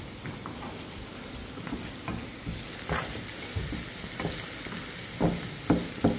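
Onion-and-spice masala sizzling in oil in a pan while it is stirred, with scrapes and knocks of the stirring utensil against the pan; a few louder knocks come near the end.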